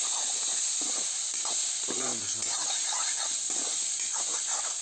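Onion-and-spice masala paste sizzling in hot oil in a steel kadai while a metal ladle stirs it, scraping and clicking against the pan. This is the masala being fried until it browns.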